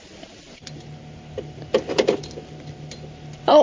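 Game-drive vehicle's engine idling steadily from about a second in, with a few sharp clicks and rattles. A brief louder sound like a voice comes just before the end.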